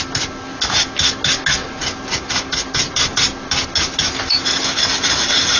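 Short-bristled paintbrush scrubbing thick dust off a valve TV chassis around the line output transformer: quick, repeated scratchy brush strokes.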